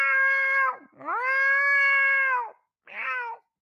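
A man imitating a cat, meowing in a high voice: three drawn-out 'meow' calls, the last one shorter, stopping about three and a half seconds in.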